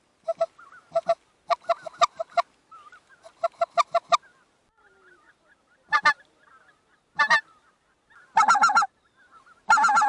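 Hand-blown goose call used to call in flying geese: quick runs of short clucking notes, then several long, loud honks in the second half. Fainter calls of the real geese sound in the gaps.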